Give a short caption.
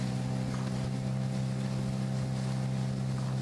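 Small motorboat's outboard motor running steadily at cruising speed as the launch keeps pace alongside a rowing shell.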